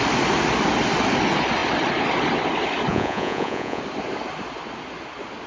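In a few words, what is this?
ship wake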